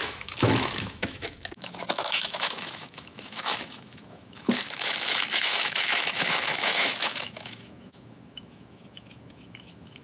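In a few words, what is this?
plastic bag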